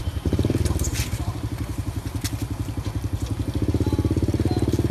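A small engine running at idle, with a fast, even pulsing beat that comes in suddenly and grows a little louder about four seconds in. A few sharp clicks sound in the first second or so.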